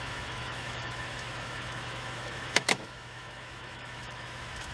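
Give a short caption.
Steady low hum of an idling vehicle engine.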